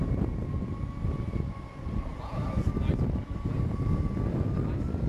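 Segway personal transporter's drive whining as one steady high tone that rises slightly in pitch near the end, under heavy wind buffeting on the microphone.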